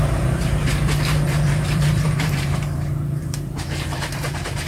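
Domestic cat chewing a freshly caught rat, a scatter of small crunching clicks, over a steady low motor hum that fades gradually.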